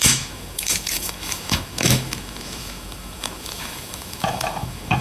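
Handling noises from lighting a small metal spirit burner and moving it into place under a Stirling engine: several sharp clicks and knocks, the two loudest about two seconds apart, a brief ringing sound a little past four seconds, and a couple more clicks near the end.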